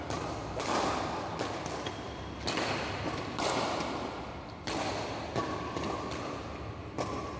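Badminton racket strings striking a shuttlecock in a doubles rally: a sharp hit about once a second, each ringing briefly in the large hall.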